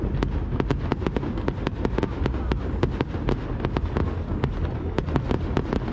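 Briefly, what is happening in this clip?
Aerial fireworks display: shells bursting in rapid succession, with a dense crackle of many sharp reports over a continuous low rumble of booms.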